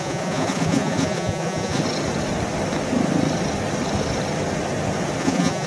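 Domestic cat purring faintly as its head is stroked.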